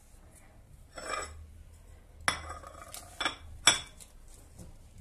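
Dishes and glassware being handled on a hard countertop: a short sliding scrape about a second in, then a handful of sharp clinks and knocks, the loudest about four seconds in.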